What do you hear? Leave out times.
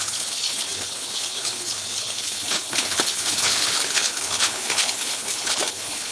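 Upright bagless vacuum cleaner running over carpet, its motor whine steady, with scattered crunching crackles as the brushroll picks up debris.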